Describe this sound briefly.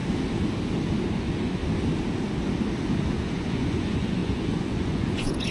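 Steady rush of water pouring out of a dam's spillway gates into the tailwater.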